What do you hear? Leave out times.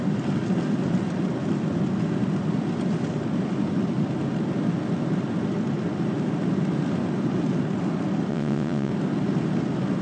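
Steady engine and road noise inside the cabin of a VW Transporter T5 van cruising at an even speed, a low, unchanging rumble.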